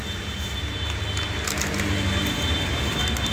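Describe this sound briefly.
A steady low engine-like rumble of a vehicle running nearby, with a few faint crinkles as a black plastic nursery bag is torn off a potted plant's root ball.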